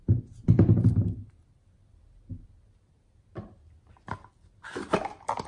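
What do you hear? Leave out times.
Small plastic bottles handled and their screw caps twisted open by hand.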